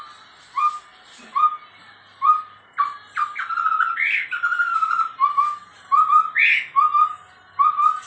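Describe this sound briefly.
Chestnut-rumped babbler (tepus tunggir merah) singing.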